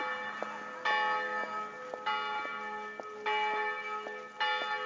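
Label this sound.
church bell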